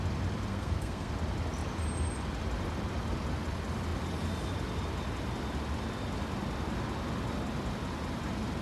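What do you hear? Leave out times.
City bus engines over street traffic.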